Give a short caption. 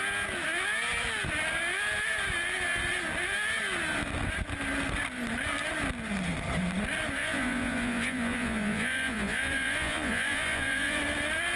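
Onboard sound of a kart cross buggy's 600cc Yamaha R6 inline-four motorcycle engine at racing speed. Its pitch keeps climbing and dropping as it revs up through the gears and backs off for corners, over a constant low rumble.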